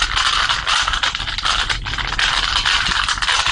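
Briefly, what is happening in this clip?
Rubik's cube being twisted rapidly by hand: a continuous stream of dense plastic clicking and clacking as the layers turn.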